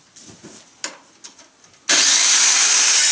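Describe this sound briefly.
A few light knocks and scrapes as the saw is lined up on the plank.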